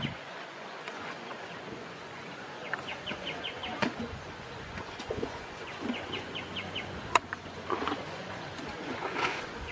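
A bird calling in quick runs of five or six short high notes, repeated several times over outdoor ambience, with a couple of sharp snaps in between.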